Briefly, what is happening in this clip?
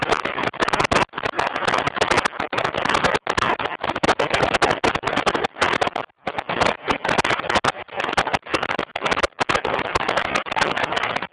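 Wind rushing over the microphone of a camera on a motorcycle moving at road speed, loud and distorted, with the sound cutting out briefly many times.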